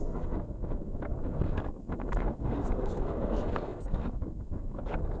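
Wind buffeting the camera microphone: a loud, low rumble that surges and dips with the gusts.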